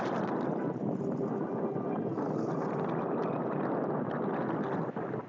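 Steady rush of wind on the microphone mixed with breaking surf on the beach.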